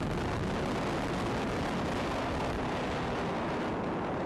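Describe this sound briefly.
Yamaha R15 V3's 155 cc single-cylinder engine accelerating.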